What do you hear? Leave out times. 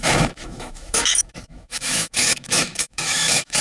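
Short, irregular scraping and rubbing strokes on copper pipe and fittings, as they are cleaned for soldering.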